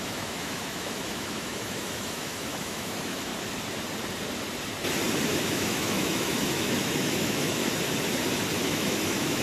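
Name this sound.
stream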